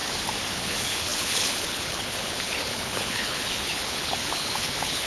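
A dog nibbling raspberries off low bushes: faint chewing and mouth clicks with leaves rustling softly.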